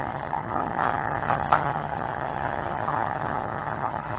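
Heavy truck's engine running steadily as it moves across a ship's deck, with one sharp knock a little under two seconds in.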